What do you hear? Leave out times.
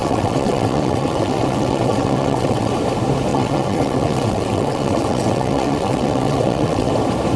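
Steady, even outdoor background noise, strongest in the low and middle range, with no bird calls or other distinct sounds standing out.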